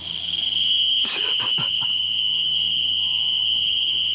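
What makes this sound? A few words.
exhaust whistle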